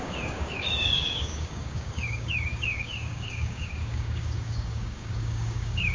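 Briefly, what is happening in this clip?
Small birds chirping in quick runs of short, falling notes, several runs in a row, over a steady low hum.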